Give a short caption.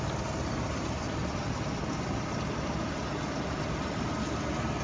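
Waste-textile fiber opening machines running.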